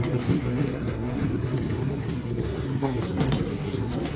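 A straight razor scraping across a man's scalp in short, quick strokes during a head shave, more often near the end, with birds calling in the background.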